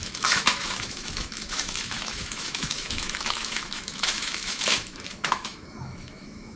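Clear plastic packaging crinkling and rustling as small items are handled and unwrapped by hand, in irregular crackles; it quietens about five and a half seconds in.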